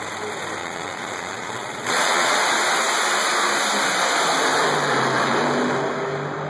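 Two nitro funny cars with supercharged V8s sit at the starting line, then launch at full throttle about two seconds in with a sudden, very loud roar. The roar fades near the end as the cars run away down the track.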